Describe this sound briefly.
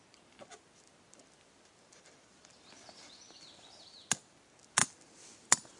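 A hammer striking a steel rebar stake to drive it into the ground.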